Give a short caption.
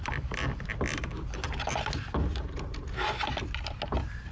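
Small metallic clicks and scrapes of a screwdriver, terminal screws and wires against a pool pump motor's wiring compartment as the supply wires are disconnected and pulled out through the conduit adapter.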